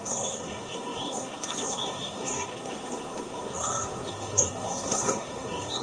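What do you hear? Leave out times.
Small songbirds at a feeder giving faint, short, high chirps and calls, scattered throughout. A few sharp taps stand out.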